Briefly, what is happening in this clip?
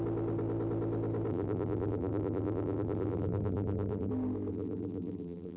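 Nissan GT-R's twin-turbo V6, fresh from a Garrett GTX28 turbo upgrade, running loudly at idle through its quad exhaust on its first start-up after the install.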